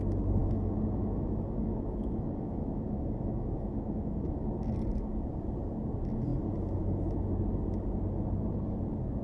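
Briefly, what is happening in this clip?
A car driving slowly along a suburban street, heard from inside the cabin: a steady low rumble of engine hum and tyre noise, with a few faint clicks.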